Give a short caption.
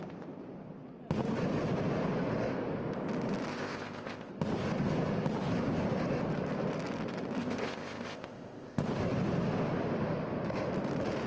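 Aerial firework shells bursting.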